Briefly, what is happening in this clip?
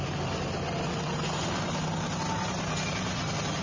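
Freight cars rolling past close by: a steady rumble of wheels on rail.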